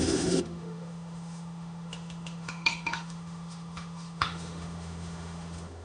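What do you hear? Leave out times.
Kitchen preparation sounds.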